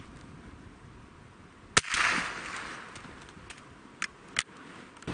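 A single sharp gunshot about one and a half seconds in, with a short echo dying away after it. A few small clicks follow, then footsteps crunching in snow near the end.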